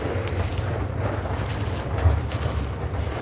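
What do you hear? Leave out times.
Steady low hum with light scattered knocks and rustles of hands wiping and handling things on top of a refrigerator. Faint voices sound in the background.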